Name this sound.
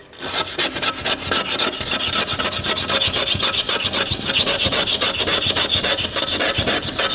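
scraping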